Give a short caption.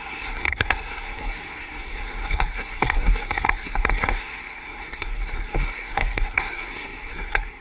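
Paddling a plastic sit-on-top kayak through a shallow rocky riffle: water rushing and splashing along the hull, with many short knocks and clacks from the paddle and hull.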